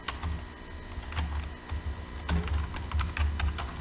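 Computer keyboard being typed on in short, scattered keystrokes, over a low hum.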